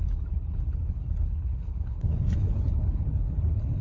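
Low road rumble and tyre noise inside a moving car's cabin on a rough desert track, with scattered light rattles and clicks. It steps up in loudness about two seconds in.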